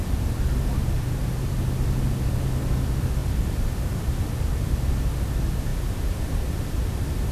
klein zicker: ehemalige sowjetische militärbasis - the city, the country & me: former soviet military base
cold winter day, quiet ambience of the former soviet military base
the city, the country & me: march 6, 2013
Vorpommern-Rügen, Mecklenburg-Vorpommern, Deutschland, 6 March 2013